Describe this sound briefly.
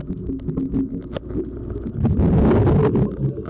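A diver's breathing regulator underwater.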